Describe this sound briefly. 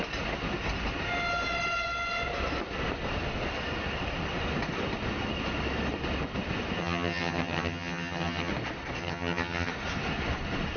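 Passenger train running at speed, heard from an open coach window: a steady rumble and rattle of wheels on rails.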